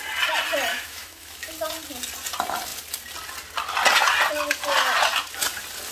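Crackling rustle and light clicking of plastic toy parts and packaging being handled, loudest about four seconds in, with a few faint children's voices.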